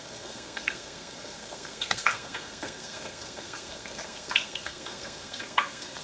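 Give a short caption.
Battered banana slices frying in a pan of oil: a faint steady sizzle with scattered crackles and pops.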